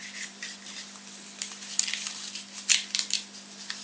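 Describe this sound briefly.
Origami paper being folded and creased by hand.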